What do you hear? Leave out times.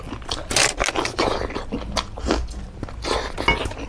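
A person eating chicken curry and puri by hand, close to the microphone: steady chewing and biting with loud crunches at several points.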